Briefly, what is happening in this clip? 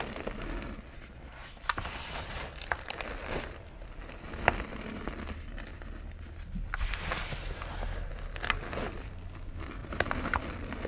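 Hands crushing, scooping and squeezing powdery crumbled gym chalk: irregular soft crunching and rustling, with a few sharp crackles as clumps break.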